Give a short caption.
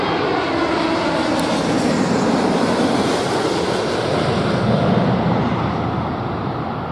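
Jet airliners on final approach passing low overhead.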